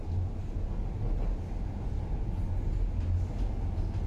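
Metro train running at speed, heard from inside the carriage: a steady low rumble of wheels on rail and running gear.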